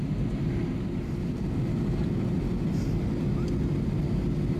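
Airbus A319's jet engines running at takeoff power: a loud, steady drone with one held tone, swelling slightly in the first second and then holding.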